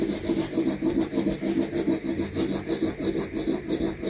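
A crayon rubbing over a paper cutout in quick, rhythmic back-and-forth coloring strokes, a steady scratchy scribbling.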